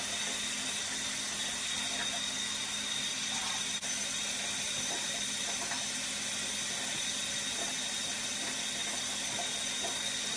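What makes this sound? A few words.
faucet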